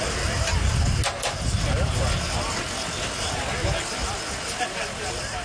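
Indistinct voices over a steady low rumble, with two sharp clicks a little over half a second in.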